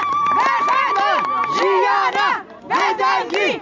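A group of women chanting and calling out in high voices, with one voice holding a long high note for about two seconds, over hand-clapping.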